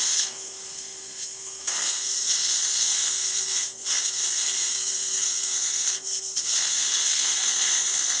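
Dental implant drill running in a contra-angle handpiece as a 2.2 mm twist drill cuts the implant site in soft jaw bone. It gives a steady whine that stops near the end, under a loud hiss of irrigation water spray. The hiss drops away briefly about half a second in and again a few times.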